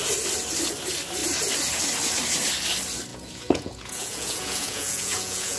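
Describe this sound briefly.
Garden hose on a high-pressure spray setting, jetting water onto a plucked, eviscerated broiler chicken carcass: a steady hiss and splatter.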